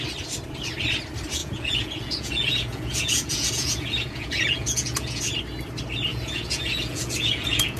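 Aviary cage birds, cockatiels among them, chirping in a busy mix of short, high calls over a steady low hum.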